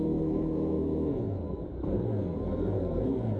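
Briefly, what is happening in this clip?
STIHL power sweep attachment on a small engine powerhead, running its rotating brush through lawn grass to lift wood chips left by stump grinding.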